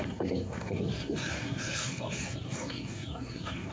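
Animal calls: a few loud, sudden calls in the first half second, then a string of faint, short chirping calls.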